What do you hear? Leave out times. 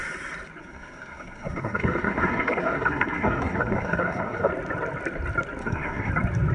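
A scuba diver breathing through a Mares regulator underwater, recorded close up. Three slow breaths.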